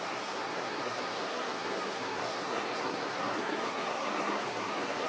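Steady rushing hiss of a reef aquarium's water circulation, running evenly with a faint hum underneath.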